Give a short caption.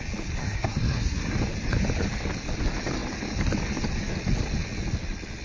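Mountain bike descending a dirt singletrack at speed: wind buffeting the microphone over the rumble of tyres on dirt, with frequent knocks and clatter from the bike over bumps.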